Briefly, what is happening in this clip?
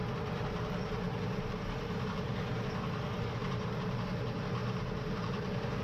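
Case IH Farmall 95C tractor's diesel engine running steadily under load while driving a New Holland round baler through the PTO, heard from inside the cab, with a constant whine from the driveline.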